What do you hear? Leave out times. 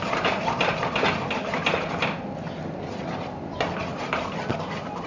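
Steel ladle scraping and clinking against a frying pan as a thick, reduced cashew curry is stirred.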